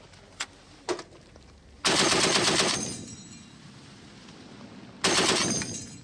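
M2 .50 caliber heavy machine gun firing two short bursts about three seconds apart, each under a second long. Two fainter single cracks come before the first burst.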